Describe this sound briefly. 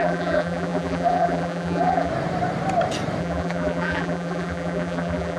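Roadside street ambience.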